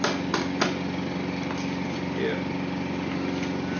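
A paper dollar bill snapped taut between two hands three times in quick succession in the first second, sharp cracks over a steady low electrical-sounding hum.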